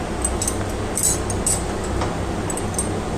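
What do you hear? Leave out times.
Light clinks of a stainless steel pot as fried fish pieces are picked out of it by hand, over a steady low hum.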